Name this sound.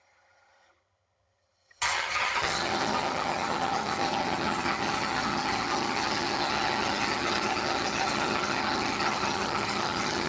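motorcycle engine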